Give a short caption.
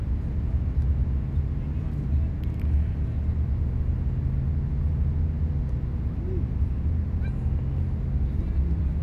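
Outdoor ambience at a cricket ground.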